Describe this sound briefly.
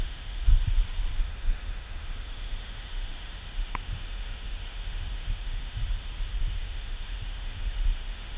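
Steady rush of water pouring through a river lock and dam, with low irregular bumps on the microphone.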